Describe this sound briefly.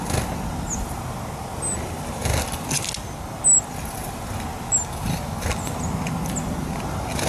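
Eurasian blackbird pecking and rummaging in seed on a wooden feeder tray: irregular sharp taps and clicks, a few of them loud, with a few short, faint, high chirps over a steady background hiss.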